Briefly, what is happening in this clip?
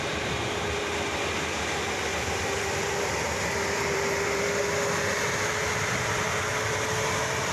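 Mixed road traffic on a hairpin bend: a bus, a heavy truck and motorcycles running, with a steady whine over the engine noise.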